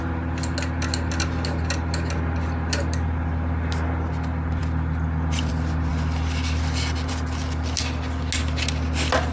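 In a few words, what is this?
painting tools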